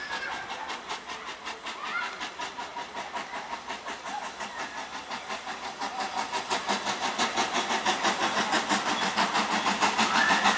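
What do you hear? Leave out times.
Tubize 2069 steam locomotive pulling away with a passenger train: rhythmic exhaust chuffs that grow steadily louder as it approaches.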